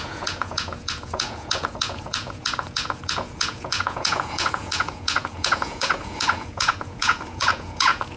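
Light clicking, about four clicks a second, from a small hex driver turning a 2 mm screw into the rear shock mount of an RC motorcycle as it is run in by hand.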